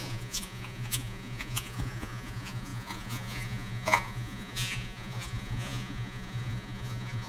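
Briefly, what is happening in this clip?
Close-up chewing.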